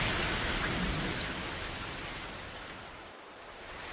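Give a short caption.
Torrential rain pouring steadily, with low rolling thunder underneath.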